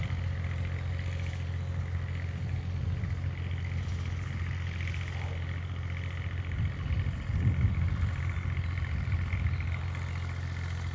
Radojewo, Poligonowa Road - sowing grains
a farming couple on a tractor sowing grains.